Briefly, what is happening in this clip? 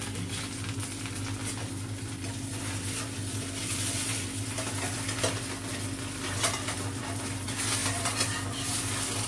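Dosa batter frying in oil in a nonstick pan, a steady sizzle with a few light scrapes and taps of a steel spatula.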